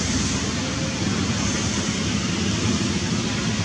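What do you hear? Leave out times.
Steady low engine rumble, like a motor vehicle running nearby.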